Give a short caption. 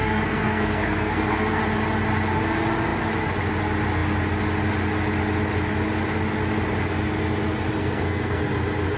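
Claas Jaguar forage harvester running at a steady working speed while it cuts and chops standing maize, its engine drone mixed with the engine of the dump truck driving alongside to take the chopped crop. The sound is steady throughout.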